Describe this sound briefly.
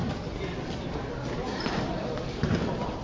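Basketball bouncing on a gym floor: five or so separate, unevenly spaced bounces, with people's voices around it.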